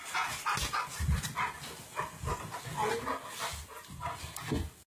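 A Rottweiler's small excited sounds and snuffles as it greets and pushes against a person, with rustling and a few sharp clicks; the sound cuts off abruptly about five seconds in.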